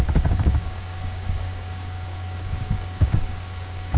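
Keys tapped on a laptop keyboard in short bursts: a quick run at the start, a few taps about one and a half seconds in and another run near the end. Under it runs a steady low electrical hum.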